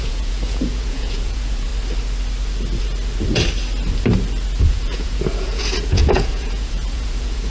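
Handling sounds of a possum carcass being turned and cut with a knife on a board: four or five short knocks and scrapes, the loudest a little after six seconds in, over a steady low hum.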